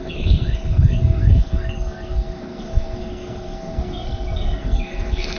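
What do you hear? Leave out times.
Many birds chirping and calling over a faint steady hum.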